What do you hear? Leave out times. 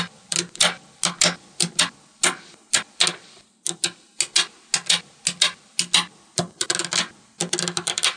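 Small magnetic balls clicking as rows of them snap onto a block of balls, in quick runs of sharp clicks.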